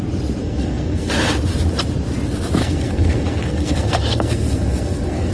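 Steady low rumble of a car heard inside its cabin, with a few light clicks and knocks about four seconds in and near the end.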